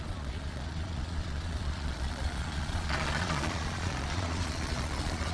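Ford Model T's four-cylinder engine running as the car drives up and passes close by, getting louder about three seconds in.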